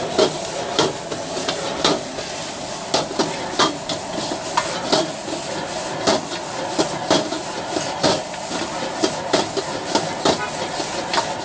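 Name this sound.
wok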